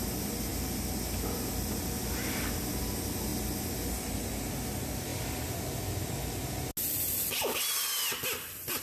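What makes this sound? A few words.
air drill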